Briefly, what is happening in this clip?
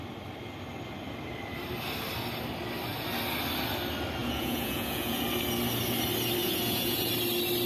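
Electric TER multiple units running into a station. First a Régiolis draws nearer, growing louder, its motor whine falling in pitch as it slows. After a sudden break, a double-deck Regio 2N runs in close by.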